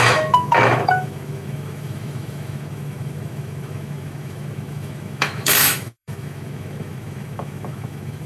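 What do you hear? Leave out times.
Crockery and a metal serving spoon clinking and knocking as dishes are moved and a pie is served.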